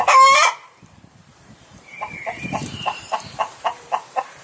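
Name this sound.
chicken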